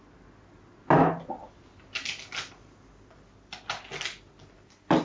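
A cut-glass tumbler set down on a wooden coffee table with a sharp knock about half a second in, followed by a few short rustles and another knock near the end.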